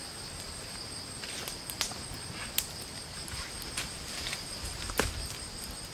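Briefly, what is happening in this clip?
Night insects such as crickets chirring steadily at two high pitches, with a few sharp snaps standing out over it.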